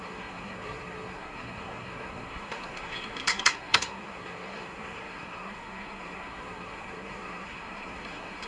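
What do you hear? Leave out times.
Sparse computer keyboard and mouse clicks, single taps and short clusters with long gaps between them, over a steady hum.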